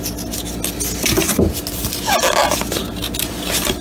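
Baseball cards being handled and shuffled by hand: stiff cardboard cards sliding and flicking against one another, a quiet run of small clicks and rustles with a couple of louder scrapes in the middle.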